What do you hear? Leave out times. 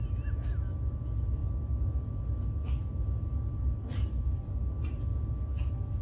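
Two cats play-fighting on a carpet.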